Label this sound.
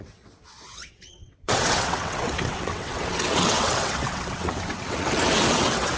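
canoe paddling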